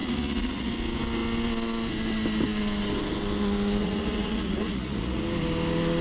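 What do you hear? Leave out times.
Suzuki GSX-R1000 inline-four sportbike accelerating hard, its engine note climbing through the gears.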